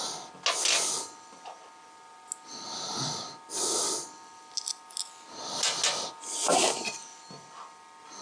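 Metal nuts clicking as they are set down one by one to raise the workpiece off the bed of a diode laser engraver: scattered sharp clicks, some in quick pairs. Between them come soft breathy rushes of about half a second each.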